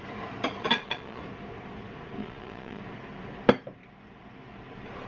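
Tableware being moved on a kitchen counter: a few light clinks about a second in, then one sharp knock a little past halfway as a water glass or bowl is set down.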